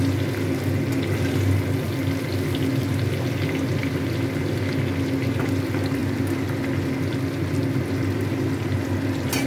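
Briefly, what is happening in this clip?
Chunks of raw green mango sizzling and crackling in plenty of hot mustard oil in a steel kadai, a steady frying sound throughout.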